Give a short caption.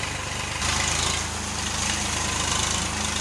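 Diesel tractor engine running steadily as it pulls a trailer loaded with paddy sheaves.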